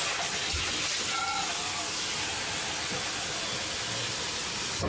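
Kitchen tap running, filling a vessel with water for the pot: a steady hiss that stops suddenly with a knock about five seconds in.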